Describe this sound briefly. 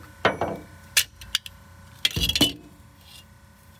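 Snap ring pliers and a steel pick clinking and scraping against a bus water pump's cast-iron housing while prying at the snap ring in its bore. Scattered light clicks lead up to louder metal scrapes and knocks.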